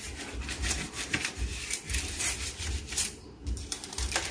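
Pastry brush swept quickly back and forth over parchment paper on a metal baking sheet, a rapid run of dry, scratchy brushing strokes that thins out after about three seconds.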